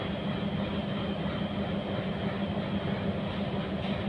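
Steady hum and rumble of a standing locomotive's running machinery, an even, unbroken drone with a low hum throughout.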